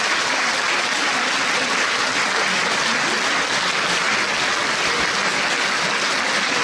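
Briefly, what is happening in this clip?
Large audience applauding steadily in a hall.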